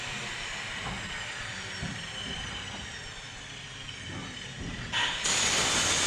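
A small blade scraping and carving into gypsum plaster, giving a steady hiss. About five seconds in it becomes much louder and rougher.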